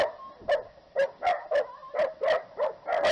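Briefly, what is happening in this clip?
Dogs in a fight, a dog under attack yelping, howling and whimpering.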